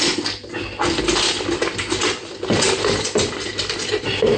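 A grapefruit half being twisted and pressed down on a plastic hand citrus reamer: irregular wet squishing and the peel rubbing on the plastic, with one sharper knock near the end.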